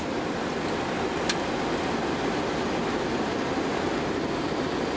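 Steady rushing noise of a Boeing 737-800 in motion, heard inside the flight deck: jet engine and airflow noise at an even level. A single brief click comes about one and a half seconds in.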